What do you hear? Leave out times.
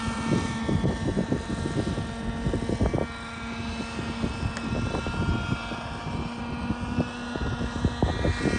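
Vintage Schluter Scout RC helicopter's engine and main rotor spooling up.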